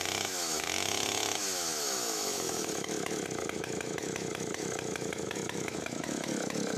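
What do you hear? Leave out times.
Partner R11 chainsaw's 90cc direct-drive two-stroke engine running, revved up and down repeatedly.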